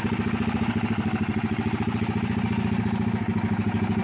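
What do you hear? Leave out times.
Yamaha SR400's air-cooled single-cylinder engine idling with an even, rapid pulse of exhaust beats.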